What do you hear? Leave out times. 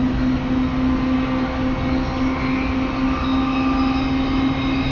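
Running sound inside an E531 series electric train: wheel and rail rumble with a motor whine that slowly rises in pitch and grows louder as the train gathers speed.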